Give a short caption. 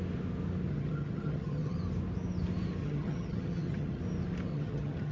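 A steady low machine hum.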